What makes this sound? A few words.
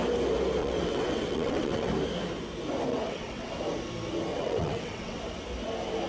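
vacuum cleaner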